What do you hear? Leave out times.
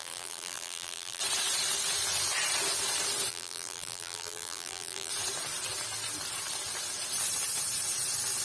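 A few sharp clicks and knocks.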